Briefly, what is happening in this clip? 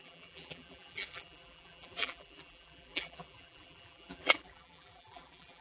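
Kitchen handling sounds: scattered sharp taps and clinks.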